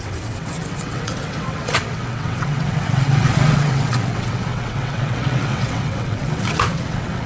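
Low engine rumble of a passing vehicle that swells around the middle and then eases off. Two sharp knocks come from knife work on the sunfish, the second one loud. A short car horn toot sounds near the end.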